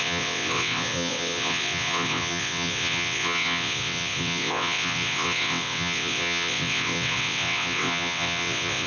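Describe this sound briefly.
A metal spatula scrapes and knocks irregularly against a metal kadhai while stirring potatoes, peas and cauliflower frying with spices. Under it runs a steady sizzle from the pan.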